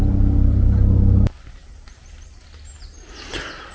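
A steady low mechanical hum, like an engine running, cuts off suddenly about one and a half seconds in. Quiet woodland ambience follows, with a faint bird call near the end.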